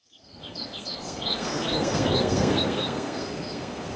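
Birds chirping in a quick string of short chirps over a steady rushing background noise; the sound fades in from silence over the first second or so.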